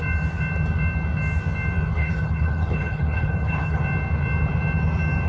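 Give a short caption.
Finger Lakes Railway diesel locomotives approaching a grade crossing, sounding the horn in the crossing pattern.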